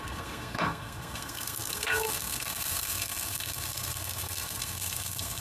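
Prime rib steak burgers sizzling and crackling on a grill, the sizzle growing louder about a second in. Two sharp knocks sound, one about half a second in and another about a second later.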